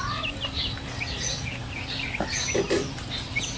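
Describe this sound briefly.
Young Silkie chickens, about two months old, peeping faintly in short, scattered chirps.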